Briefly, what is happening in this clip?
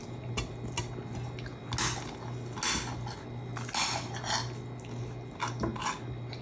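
Table eating noises: chewing and small clicks.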